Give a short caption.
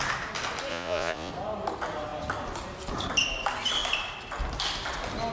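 Table tennis balls being hit and bouncing: many short, sharp clicks of celluloid-type balls on bats and tabletops at irregular intervals, from the filmed table and others around it, with voices in the background.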